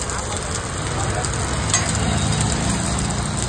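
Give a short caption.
Eggs frying in a hot pan with a steady sizzle, the three-egg base of Anda Lahori. A cooking utensil clicks sharply against the pan a few times.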